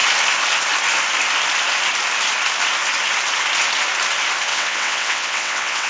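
An audience applauding: dense, sustained clapping that eases off slightly toward the end.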